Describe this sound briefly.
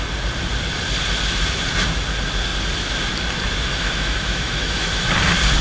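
Gusty wind ahead of Hurricane Irma thrashing palm trees, with rain hiss and wind buffeting the microphone.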